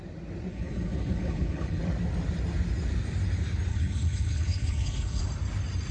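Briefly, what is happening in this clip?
ALCo WDM-3D diesel locomotive sounding its twin-tone horn.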